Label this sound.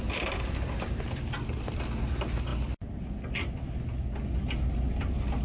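ambient noise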